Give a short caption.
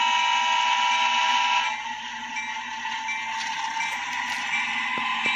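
Simulated diesel locomotive air horn from a TCS WOWDiesel sound decoder in an HO scale F7 model: a short blast.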